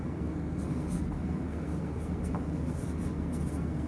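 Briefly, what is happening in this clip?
Felt-tip marker writing on a whiteboard: a series of short, faint strokes, over a steady low hum.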